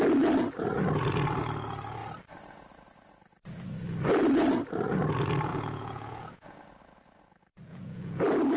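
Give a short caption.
Lion roaring.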